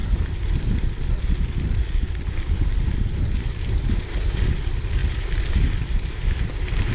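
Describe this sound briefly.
Heavy wind buffeting on a GoPro's microphone at riding speed, with the steady hiss and rumble of gravel-bike tyres rolling over a dirt-and-gravel road.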